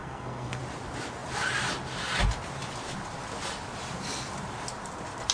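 Rubbing and scraping as a rusty suspension part is handled, with a dull knock about two seconds in and a couple of light ticks near the end.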